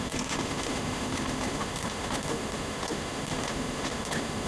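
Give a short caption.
A stainless-steel buckler dome is pressed down by hand onto aluminium vise jaw covers to shape its bends. It gives a run of light metallic clicks and ticks.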